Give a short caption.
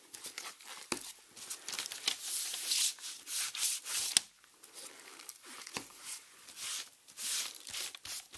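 Wool pad wiping leather dye onto a leather strap: repeated scratchy rubbing strokes, with a few sharp knocks in between.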